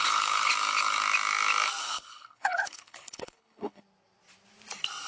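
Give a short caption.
Milling machine running with its cutter taking cuts across a solid cast-iron block, a steady machining noise with held tones.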